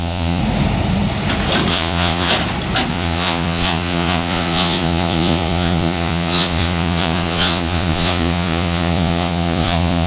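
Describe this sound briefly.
JCB JS220 tracked excavator's diesel engine running steadily as the boom and bucket are worked hydraulically.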